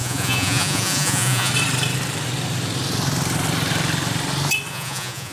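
A motor engine running steadily, then cut off by a sharp click near the end, leaving a quieter hum.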